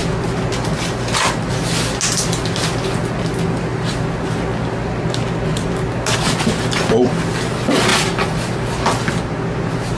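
Cardboard vinyl record mailer being worked open against heavy packing tape: a handful of short, sudden rips and scrapes of tape and cardboard, the loudest about eight seconds in.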